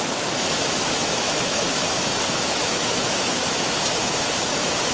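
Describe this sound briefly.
Small rocky stream cascading over bedrock, a steady continuous rush of water.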